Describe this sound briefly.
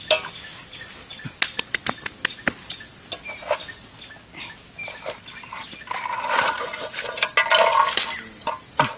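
Scattered sharp taps and knocks of hand work on bare, packed soil.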